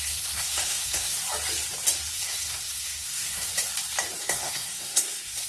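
Sliced onions sizzling in hot oil in a metal kadai, stirred with a metal spatula that scrapes and clicks against the pan every second or so.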